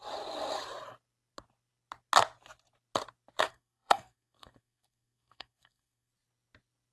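A paper receipt slides out of a cardboard slot with about a second of rustling, then is torn off against a serrated edge in a run of five or six sharp tearing snaps, followed by a few faint paper rustles.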